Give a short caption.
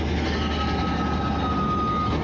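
Steady low rumble of the Molly Brown paddle steamer's machinery while the boat is underway.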